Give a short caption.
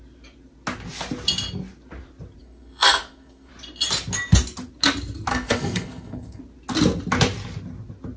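Kitchen clatter as cubed potatoes are packed into glass canning jars through a canning funnel: scattered clinks and knocks of jars, funnel and utensils.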